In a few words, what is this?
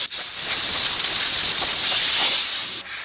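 saw, air gun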